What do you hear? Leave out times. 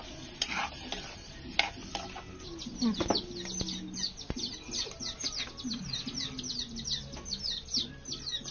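Egg curry simmering in an aluminium kadai over a wood fire, a dense, steady fine crackle of sizzling gravy.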